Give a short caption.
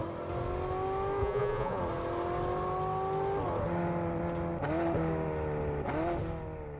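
Two Ferrari 488 GTB twin-turbo V8s with Fi Exhaust valved cat-back systems, accelerating hard through the gears. Each engine's pitch climbs.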